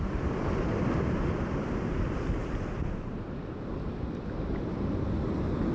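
Sea surf rushing onto the shore in a rough swell, mixed with wind buffeting the microphone; a steady, heavy rushing noise.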